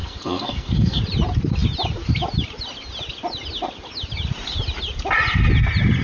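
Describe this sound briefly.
Chickens: a rapid, steady stream of short high peeps.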